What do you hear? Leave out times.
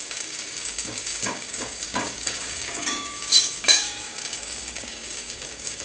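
A dosa sizzling on a hot dosa tawa, a steady frying hiss, with repeated clicks and scrapes of a steel spatula against the pan.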